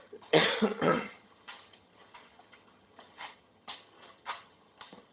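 A loud noise about half a second in, followed by footsteps on a concrete floor, about two steps a second.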